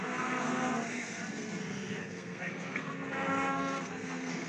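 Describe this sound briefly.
Several motorcycle-engined Legends race cars running hard through a bend, their engine notes overlapping and rising and falling as the cars pass.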